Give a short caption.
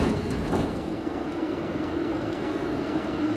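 Helsinki city trams passing on street track.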